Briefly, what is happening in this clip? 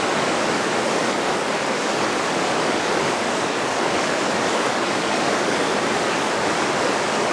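Fast glacial river water rushing through a narrow rock gorge: a loud, steady, unbroken rush of white water.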